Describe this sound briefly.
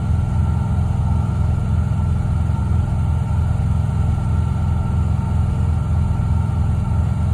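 Engine of a shed-hauling truck and trailer rig running at a steady idle: an even low drone with a faint steady whine above it.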